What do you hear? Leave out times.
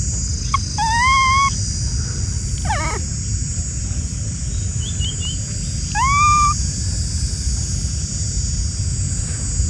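Baby macaque calling.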